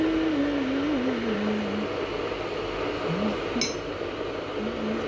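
A metal teaspoon clinks once against a ceramic mug while yogurt is spooned into it, about three and a half seconds in. Underneath runs a steady background hiss and rumble with a low tone that wavers in pitch.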